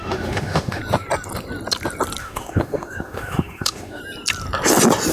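Mouth sounds of eating rice and fish by hand: sharp wet clicks and smacks, with a louder breathy burst about four and a half seconds in. Behind them a bird chirps over and over, short chirps at the same pitch repeating through the whole stretch.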